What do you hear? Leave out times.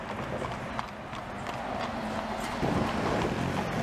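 Street traffic as cars pass, with a two-horse carriage going by and its hooves clip-clopping on the road.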